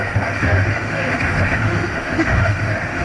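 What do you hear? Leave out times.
Dragon boat under way at racing pace.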